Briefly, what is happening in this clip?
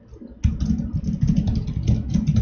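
Typing on a computer keyboard in quick runs of keystrokes.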